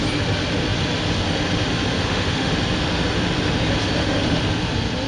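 Steady rumble of a moving car heard from inside the cabin: road and engine noise, loud and even, fading away right at the end.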